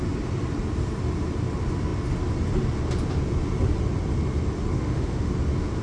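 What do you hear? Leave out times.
Cabin noise inside a Class 450 Desiro electric multiple unit under way: a steady low rumble of wheels on the track, with a faint steady high whine running over it.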